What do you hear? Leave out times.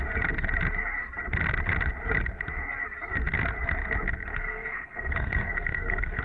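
Rowing eight under way, heard from the bow: water rushing along the hull.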